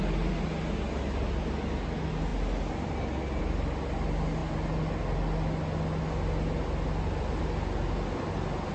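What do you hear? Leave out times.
Diesel engines of the Aru Ressha, a tourist train built from rebuilt KiHa 47 diesel railcars, running at the platform as a steady low rumble.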